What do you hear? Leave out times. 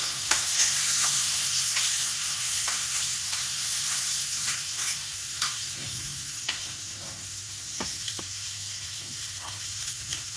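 Chopped shallots and green chillies sizzling in hot oil in a stainless steel kadai, stirred with a metal spatula that scrapes and clicks against the pan.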